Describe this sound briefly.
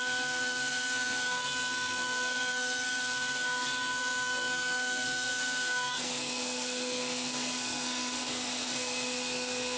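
Matsuura MAM72-42V five-axis machining centre milling a metal mold block: a steady spindle and cutting whine over the hiss of coolant spray.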